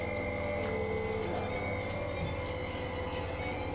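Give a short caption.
Steady mechanical hum of a dairy barn's pipeline milking system running during milking: the vacuum pump drone with constant tones and faint, regularly repeated clicks from the pulsators.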